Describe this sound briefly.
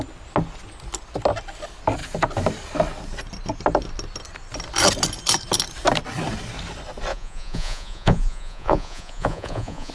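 Hands and a fluted pastry wheel working dough on a wooden board, close up: rustling and scraping, with sharp clicks and taps, a few of them loud, as the wheel trims a folded half-moon of dough and the trimmed dough is lifted.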